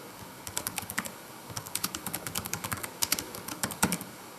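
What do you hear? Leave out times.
Typing on a computer keyboard.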